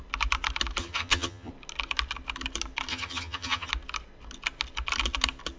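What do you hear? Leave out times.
Typing on a Kodessa KDA61 60% mechanical keyboard with Kailh brown (Kailh YH) switches, a fast clacking of keystrokes in bursts with short pauses; a lightweight, plasticky and very hollow board.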